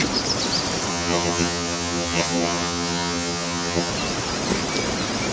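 Knife working a wooden stick, a few sharp clicks of the blade against the wood, over small birds chirping in the background.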